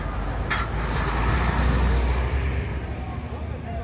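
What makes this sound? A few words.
bus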